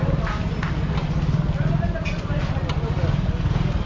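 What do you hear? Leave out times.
Busy street sounds: people talking around the stalls over a steady low rumble, with scattered short knocks and clatters.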